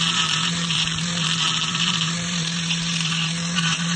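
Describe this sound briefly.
Small pen-style rotary tool running steadily, its buffing wheel pressed against brass screwdriver parts to polish them, a steady motor hum with the rub of the wheel on the metal.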